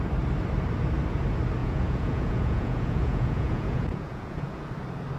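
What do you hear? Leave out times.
Steady machinery noise of a ship's engine room.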